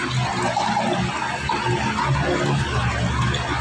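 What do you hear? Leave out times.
Water poured from a plastic pitcher into a glass tumbler, a faint steady trickle.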